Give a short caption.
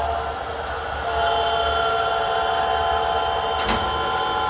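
A model diesel locomotive's onboard sound system sounding a multi-chime air horn.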